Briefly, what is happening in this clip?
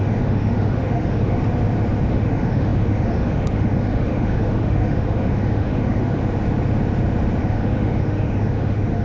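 Engine of a 1962 Mercedes-Benz 312 bus running steadily with road noise while driving.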